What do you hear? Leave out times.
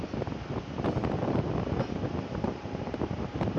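Steel re-rolling mill running: a loud, continuous machine din with a rapid, irregular clatter of steel bars.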